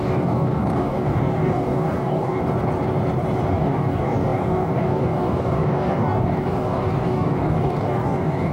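An all-electric MAN truck at motorway speed, heard from its cab: a steady rush of tyre and road noise with a faint steady whine and no diesel engine sound.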